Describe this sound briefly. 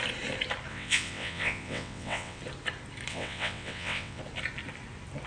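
Close-miked eating: biting into and chewing sauce-coated shrimp and other seafood, with wet, sticky mouth sounds and scattered sharp crunches and clicks.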